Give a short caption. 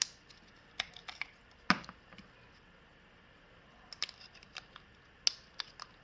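Scattered light plastic clicks and knocks as a 9-volt battery is worked out of a plastic battery holder and another 9-volt battery is pressed in.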